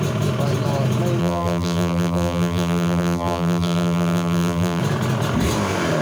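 Yamaha RD350 LC YPVS liquid-cooled two-stroke parallel twin idling steadily, freshly put back together and running on a temporary fuel supply.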